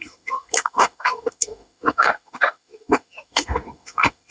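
Close-miked chewing of a Thai salad with raw vegetables: irregular wet crunches, smacks and mouth clicks, the loudest about two seconds in.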